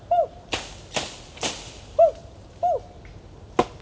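Three quick whooshing swishes about half a second apart, among short repeated bird calls, with a couple of sharp clicks near the end.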